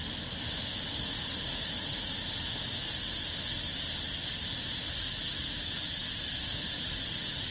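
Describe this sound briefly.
Steady, even high-pitched insect chorus over a low, constant rumble of small waves on the beach.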